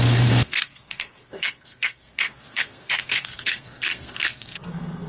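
A kitchen tap running into a stainless steel sink, cut off suddenly less than half a second in. Then a string of sharp, irregular crinkles and crackles, about three or four a second for some four seconds, as aluminum foil is handled.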